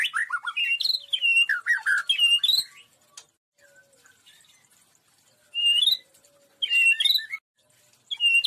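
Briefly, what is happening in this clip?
White-rumped shama singing.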